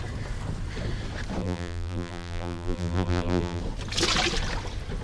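Wind and water noise aboard a small open fishing boat, with a steady low rumble and scattered light knocks. A louder hissing rush comes about four seconds in.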